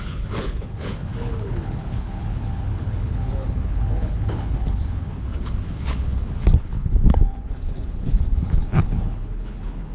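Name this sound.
outdoor ambience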